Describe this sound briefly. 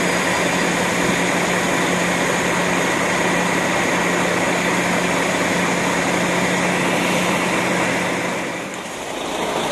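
Diesel coach engines running in a bus yard.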